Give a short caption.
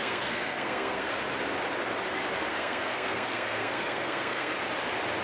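Steady rushing hiss of a computer-controlled laser cutting machine cutting steel plate.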